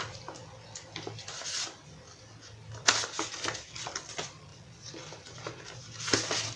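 Paper cash envelopes and cards rustling and shuffling as they are handled and put back into a ring binder's plastic pocket, in irregular short rustles, with louder ones about three seconds in and near the end.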